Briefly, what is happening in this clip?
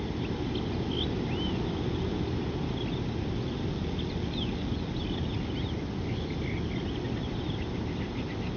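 Wild birds calling in short chirps and whistles over a steady low background rumble.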